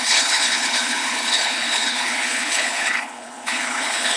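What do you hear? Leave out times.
A turning tool cutting a small wooden knob spinning on a wood lathe.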